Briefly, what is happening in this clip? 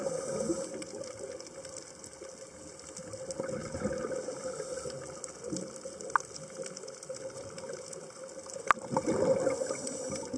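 Scuba diver breathing through a regulator underwater.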